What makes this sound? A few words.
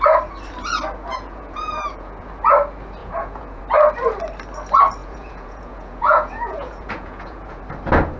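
puppy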